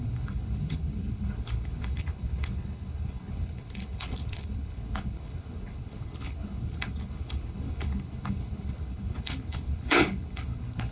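Green rosella cracking sunflower seed husks in its beak and picking through a bucket of seeds: a scatter of small sharp clicks and crackles, with a louder crack about nine and a half seconds in.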